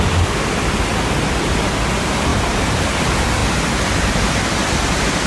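Whitewater rapids at a falls rushing, a loud, steady, even rush of water.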